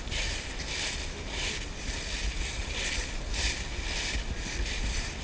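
Footsteps shuffling and crunching through dry fallen leaves at a walking pace, about one step every two-thirds of a second, over a low steady rumble.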